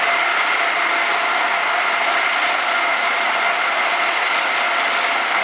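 Plastic woven-bag circular loom running, its shuttles circling the reed ring: a steady mechanical clatter with a constant whine, unchanging throughout.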